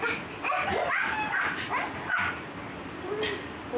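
A young child's short, high-pitched squeals and yelps during rough play, several quick calls that rise and fall in pitch in the first two and a half seconds, then quieter.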